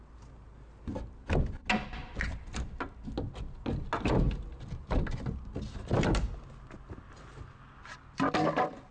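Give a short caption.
Hammer blows on old wooden logs and boards: irregular sharp knocks with short pauses between them.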